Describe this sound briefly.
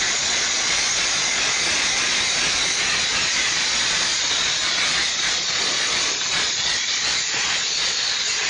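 Diesel steam cleaner's jet hissing loudly and steadily as it sprays steam.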